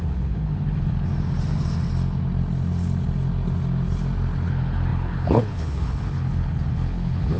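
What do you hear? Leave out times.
Suzuki GSX-R sportbike's inline-four engine idling steadily at a standstill in traffic. Three short, sharp sounds come through over it.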